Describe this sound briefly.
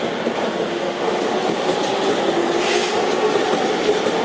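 JR Sobu Line local electric commuter train pulling out and passing close by: wheels rumbling over the rail joints under a motor whine that climbs in pitch as it gathers speed. It fades away after the last car goes past.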